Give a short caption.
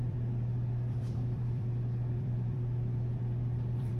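A steady low hum over faint room noise, with a few faint, scattered clicks.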